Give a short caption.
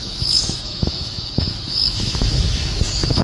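Insects calling from the bush.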